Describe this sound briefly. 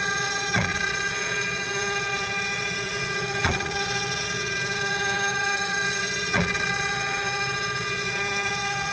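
Six-spindle CNC router with a rotary axis carving a wooden cylinder.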